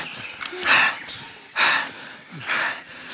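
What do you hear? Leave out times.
Heavy panting from people out of breath.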